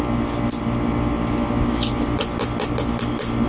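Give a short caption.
Light plastic clicks and taps from handling a pink plastic flower-shaped toy mirror.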